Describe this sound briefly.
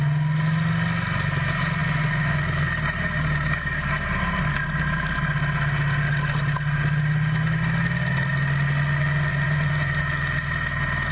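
Motorcycle engine running under way, heard from the bike itself, its pitch rising and falling several times as the throttle opens and closes.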